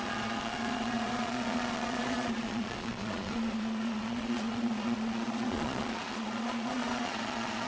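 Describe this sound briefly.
Mini Miglia race car's tuned A-series engine running hard at high revs, heard from inside the cockpit, its note dipping briefly several times before picking up again, over wind and road noise.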